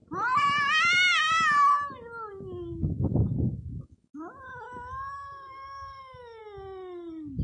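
A domestic cat yowling: two long, wavering cries that slide down in pitch, and a third starting near the end. These are the defensive yowls of a cat cornered by a dog.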